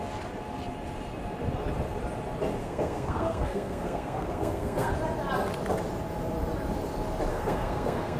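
SEPTA Market–Frankford Line train in the station: a steady rumble that grows louder about one and a half seconds in, with many short rattling clicks.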